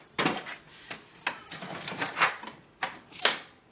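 Sheets of printer paper being slid and tapped into the rear paper tray of an HP DeskJet 2752e printer: a run of about six short rustles and knocks over four seconds.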